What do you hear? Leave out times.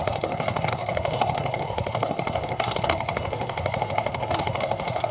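A small engine running steadily at an even idle, with a rapid regular pulse over a low hum.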